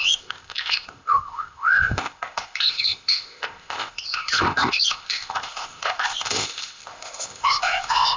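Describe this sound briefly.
Budgerigar chattering, short squeaky chirps and warbles mixed with many quick clicks.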